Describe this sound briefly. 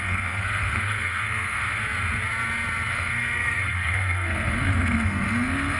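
Sprint car's V8 racing engine running hard on a dirt oval, heard from the cockpit with heavy wind rush.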